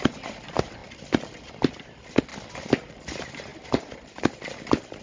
Sound effects > Objects / House appliances
OBJWhled-Samsung Galaxy Smartphone, Footsteps Perspective Shopping Cart Wheels Rolling, Looped Nicholas Judy TDC
A shopping cart rolling from a footsteps perspective. Looped. Recorded at Lowe's.
footsteps, Phone-recording, loop, perspective, foley, shopping-cart, roll